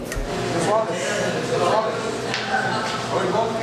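Indistinct background talk in a large room: a few short, faint stretches of voice over a steady room hum.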